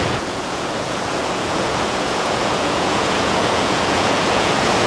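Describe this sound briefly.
The Kavango River in flood, rushing steadily over the rocky rapids of Popa Falls.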